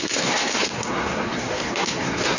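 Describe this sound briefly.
Protective tape being peeled off a projector's plastic casing: a run of crackles, clicks and small rips.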